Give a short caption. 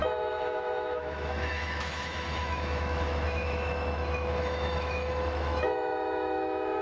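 Diesel locomotive air horn, on the lead CSX SD40-2, blowing for a grade crossing.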